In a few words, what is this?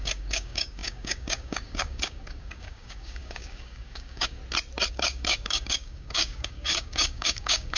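clinking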